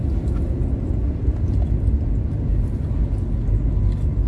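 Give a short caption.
Steady low rumble of a vehicle driving in traffic, engine and tyre noise, with a few small clicks and rattles.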